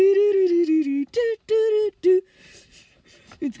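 One voice singing unaccompanied, a long held note and then a few short ones on wordless syllables. It breaks off about two and a half seconds in and starts again just before the end.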